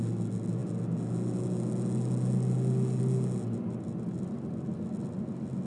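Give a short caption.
Honda Civic 1.8 i-VTEC inline-four running as the car drives downhill, heard inside the cabin together with road noise.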